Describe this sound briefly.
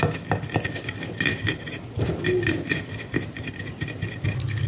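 Stone pestle crushing and grinding chillies and garlic on a flat stone mortar (ulekan on cobek): irregular knocks and scraping strokes.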